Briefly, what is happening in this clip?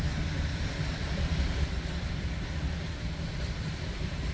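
Freight train of autorack cars rolling steadily past a grade crossing: a continuous low rumble of wheels on rail, heard from inside a car.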